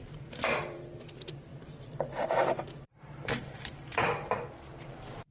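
A large kitchen knife cutting through broccoli stems on a wooden cutting board, about four separate cuts.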